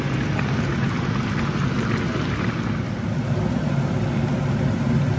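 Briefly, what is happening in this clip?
Chicken in sauce simmering in a frying pan on an induction hob, over a steady low whir.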